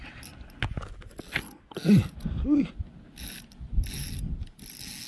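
OXGN Musky fishing reel working against a hooked fish: about five short bursts of mechanical ratcheting whir, with a few low knocks. Two short pitched sounds just after one and a half seconds in are the loudest part.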